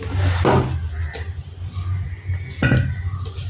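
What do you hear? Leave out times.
Stainless-steel kitchen containers being handled: a few separate clinks and knocks as a steel tiffin box is closed. After a short break, more knocks as a steel water bottle is set into a fabric lunch bag.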